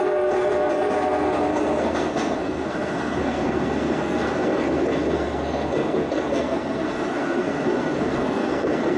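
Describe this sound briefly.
Long Island Rail Road train of C3 bilevel coaches hauled by a diesel locomotive.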